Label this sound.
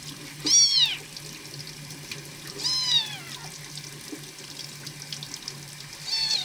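kitten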